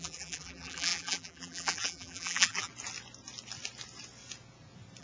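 Clear plastic wrapping being picked at, torn open and crinkled off a paperback notebook: a run of irregular crackles and sharp clicks that stop about four and a half seconds in.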